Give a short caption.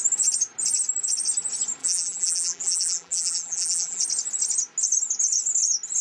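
Pearly-eyed thrasher nestlings begging to be fed.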